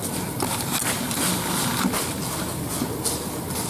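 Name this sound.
rustling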